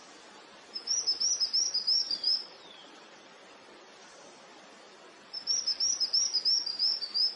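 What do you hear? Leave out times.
A songbird singing one phrase over and over.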